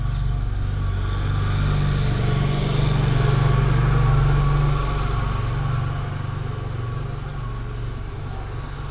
大鳥247, Daniao, Dawu Township - Morning in the tribe
Morning in the tribe, Tribal Message Broadcast, birds sound, traffic sound